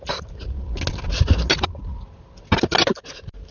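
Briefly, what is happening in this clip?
A person chewing pizza close to the microphone, with soft mouth noises and scattered short clicks.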